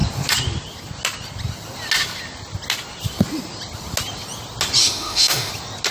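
Sharp clacks of a long training stick striking a closed umbrella held up to block it, about nine hits, one after another, in a stick-fighting drill.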